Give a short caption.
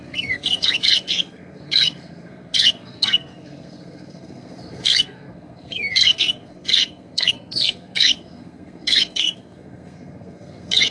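Budgerigars calling: a string of short, sharp chirps, some in quick runs of three or four, a few sweeping down in pitch. A low steady hum lies underneath.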